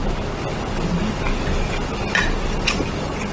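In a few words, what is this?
chopsticks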